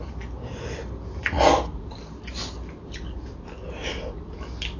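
A man chewing a mouthful of tomato with soft, wet mouth sounds and small clicks, and one short breath through the nose about one and a half seconds in.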